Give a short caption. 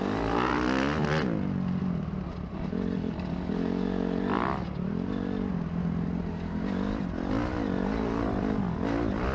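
Dirt bike engine heard from a helmet-mounted camera, revving up and down over and over as the throttle opens and closes through the track's jumps and turns.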